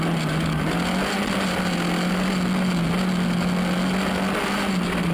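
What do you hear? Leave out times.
Suzuki Swift GTi 1.3-litre twin-cam four-cylinder engine in a rally sprint car, driven hard: its note climbs and drops many times as the car accelerates and lifts off between corners, with a steady rush of wind and road noise underneath.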